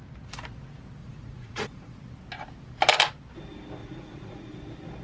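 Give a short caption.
Chopsticks and a ceramic plate knocking against each other and the wooden serving tray.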